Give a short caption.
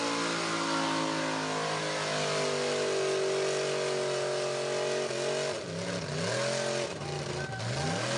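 Lifted 1971 Ford pickup's engine running hard under load while dragging a weight-transfer pulling sled.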